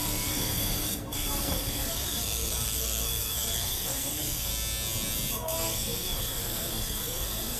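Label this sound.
tattoo machine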